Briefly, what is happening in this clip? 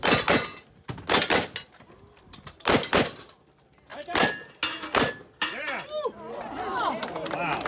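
Two shooters' guns firing in rapid strings at steel targets, the hits ringing with a metallic clang after many shots.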